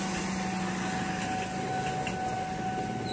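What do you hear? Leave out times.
Passenger train of K3 economy coaches running past at the crossing: a steady rumble of wheels on the rails with dense clattering from the wheels.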